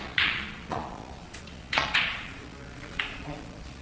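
Snooker cue and balls: a few sharp clicks and knocks of the cue tip on the cue ball and of ball contact, with a close pair about two seconds in.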